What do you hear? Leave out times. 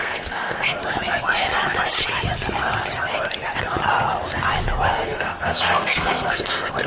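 Horror-style ghost whispering.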